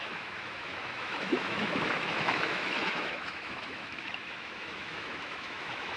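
Running water splashing and rushing among rocks, a steady even rush.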